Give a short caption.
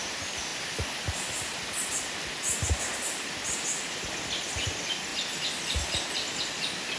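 Cloud-forest birds calling over a steady background hiss.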